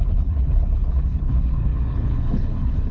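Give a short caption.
Steady low rumble of a Maruti Suzuki Alto's engine and road noise heard inside the cabin while driving.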